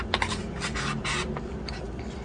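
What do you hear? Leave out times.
Paper rustling and scraping as a coloring book's page is turned by hand and smoothed flat.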